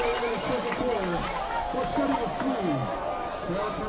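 Stadium crowd: many voices talking and calling out at once at a steady level, the crowd reacting to a made field goal.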